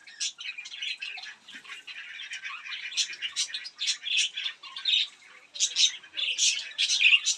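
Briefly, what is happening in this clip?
Birds chirping and squawking in a dense, busy chatter of short, sharp calls, with a few short, low, raspy calls mixed in.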